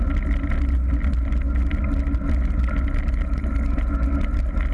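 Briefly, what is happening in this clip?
Steady wind rush and tyre hum from a bicycle rolling along an asphalt road, picked up by a camera on the handlebars, with a constant deep rumble of wind on the microphone.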